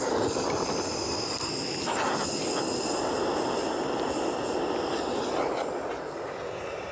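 Handheld butane gas torch hissing steadily as its flame is held to kindling, swelling louder a few times, with a sharp click about one and a half seconds in.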